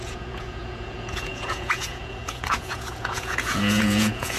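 Paper pages of a booklet being handled and turned, giving a few sharp scrapes and clicks, with a brief low hum about four seconds in.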